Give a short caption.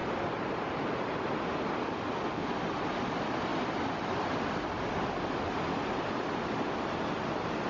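A faint low rumble.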